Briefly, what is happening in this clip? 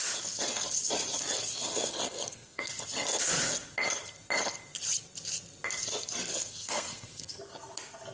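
A metal utensil scraping and knocking on a stone mortar as oily chilli sambal is scooped out, in irregular sharp scrapes and clinks.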